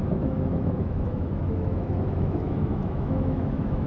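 Steady road and engine rumble inside a car's cabin while it drives at highway speed.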